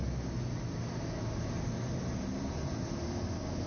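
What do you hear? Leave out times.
Steady road and engine noise inside a moving car, a low drone with a hiss of road and wind over it.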